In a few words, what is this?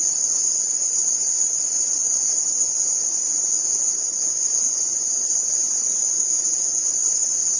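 insect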